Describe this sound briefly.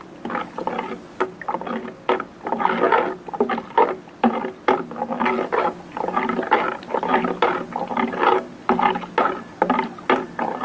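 A large pot of thick, heating plantain porridge being stirred.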